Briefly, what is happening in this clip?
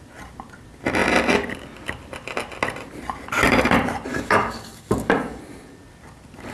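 Chisel paring wood from the bottom of a mortise by hand: a string of short scraping strokes with sharp clicks and brief pauses between them.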